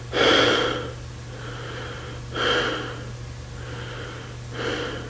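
A man breathing audibly three times during a pause in his talk, each breath under a second long and each quieter than the one before, over a faint steady low hum.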